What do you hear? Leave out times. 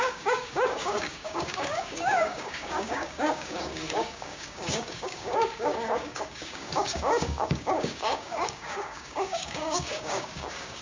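Two-day-old Fila Brasileiro puppies squeaking and whimpering in many short, high, bending calls, overlapping one another.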